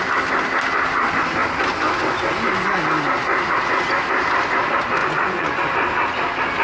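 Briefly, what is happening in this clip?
Large-scale model train running along its track past the microphone.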